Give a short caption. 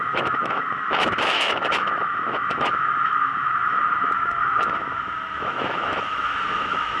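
Wind and ship noise on the open aft deck of a ship in rough seas.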